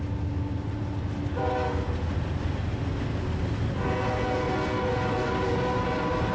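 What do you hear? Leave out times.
Diesel freight locomotive air horns blowing a series of long blasts, over the rumble and clatter of freight cars rolling past on the rails.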